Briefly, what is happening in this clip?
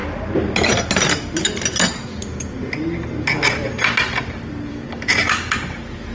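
Metal parts of a car starter motor clinking and tapping against each other as they are handled and fitted by hand.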